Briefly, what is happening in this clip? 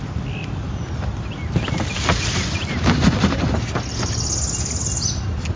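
Outdoor ambience.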